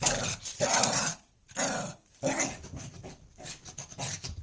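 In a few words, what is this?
dog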